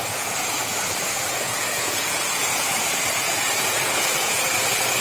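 Artificial waterfall cascading down a rock wall into a pool: a steady rush of falling and splashing water.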